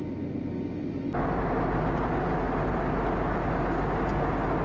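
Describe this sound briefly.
Jet airliner cabin noise from a Boeing 777's Pratt & Whitney PW4000 engines, heard from a seat just ahead of the engine.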